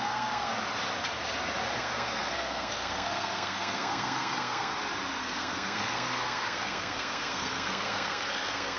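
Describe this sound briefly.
2006 Ford Five Hundred's 3.0-litre V6 running under the open hood, its revs rising and falling again and again.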